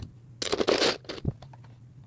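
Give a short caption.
Plastic Lego bricks being handled and pressed together: scattered small clicks and taps.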